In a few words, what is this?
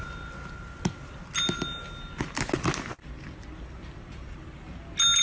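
service bell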